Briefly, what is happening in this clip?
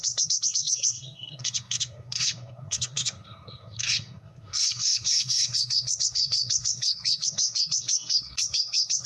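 Male brown-throated sunbird singing.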